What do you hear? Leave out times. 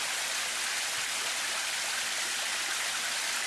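Steady, unbroken hiss of water spraying and falling, like rain, in a bird enclosure's pool.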